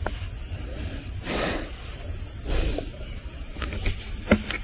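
Night insects chirring in a steady high-pitched chorus. Two short bursts of rustling noise come in the first few seconds, and a few sharp clicks come near the end.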